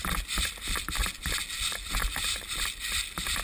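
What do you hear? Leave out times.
Footsteps running through snow, a steady stream of thuds and rustles with gear jostling.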